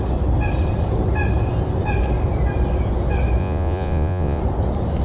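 Birds calling at a lakeside: one bird repeats a short call many times, every half second or so, over faint high birdsong and a low steady rumble.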